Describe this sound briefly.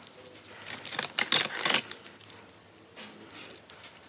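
Gloved hands handling a phone's plastic frame up close.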